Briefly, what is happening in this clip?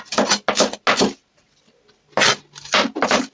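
A cleaver chopping red onion on a cutting board.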